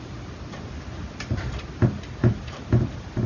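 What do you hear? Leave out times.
Squeegee and hand working chalk paste over a silkscreen stencil transfer: an irregular series of about eight faint, soft knocks and rubs.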